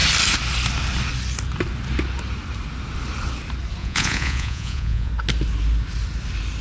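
Inline skates rolling on pavement with a steady low rumble, a short scraping hiss near the start, and three sharp clacks of skates striking the ground.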